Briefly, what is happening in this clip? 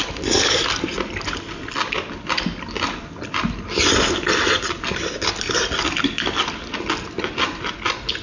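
Close-up eating sounds from several people: wet slurping and chewing of spicy braised monkfish with bean sprouts, with chopsticks and spoons clicking against ceramic bowls.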